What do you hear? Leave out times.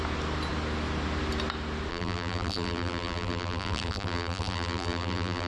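Scattered small metallic clicks and clinks of hand tools working on an old Poulan chainsaw being taken apart, about eight in all, over a steady low mechanical hum.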